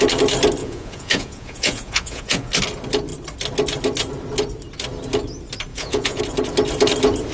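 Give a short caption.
Starter solenoid of a 1968 Ford F-250 chattering as the key is held to start.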